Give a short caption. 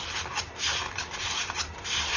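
Cardboard baseball cards sliding against one another as a stack is thumbed through by hand, the front card moved to the back again and again. The result is a run of quick, irregular rubbing swishes.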